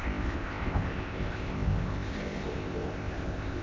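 Steady engine and road noise heard inside the cabin of a car driving along a highway.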